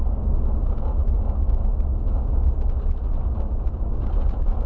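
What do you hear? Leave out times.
Coach engine and road noise from the driver's seat while driving: a steady, loud low rumble with faint scattered rattles.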